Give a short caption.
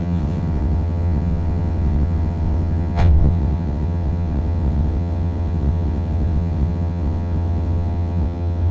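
A motor vehicle's engine running with a steady low rumble.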